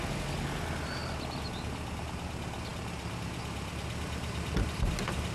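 Car engine idling with a steady low hum, then two sharp clicks close together about four and a half seconds in as a car door is unlatched and opened.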